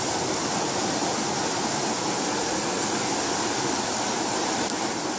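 Steady rush of water pouring out through a concrete dam's outflow gates, an even noise without breaks.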